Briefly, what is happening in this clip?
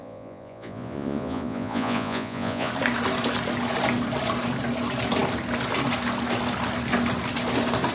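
Kuppet twin-tub portable washing machine's wash tub agitating towels in soapy water: motor hum under churning, sloshing water.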